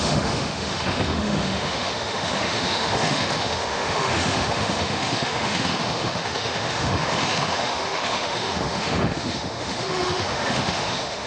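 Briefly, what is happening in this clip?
Express passenger train hauled by a WAP-4 electric locomotive passing close at about 100 km/h: a loud, steady rush of steel wheels on rail, with clickety-clack as the coaches' wheels cross the rail joints.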